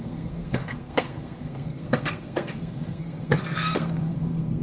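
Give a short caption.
Alpine coaster car being hauled up the lift section of its track.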